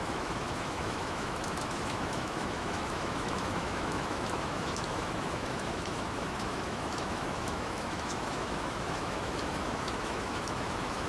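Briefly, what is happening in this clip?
Steady rain falling, an even hiss with scattered sharp drop clicks throughout.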